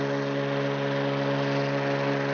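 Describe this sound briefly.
Cessna floatplane's engine and propeller at full takeoff power, a loud steady drone that holds one pitch, over the hiss of spray from the floats on the water. The plane is overweight and, though it runs on the water for more than 2,000 m, does not lift off.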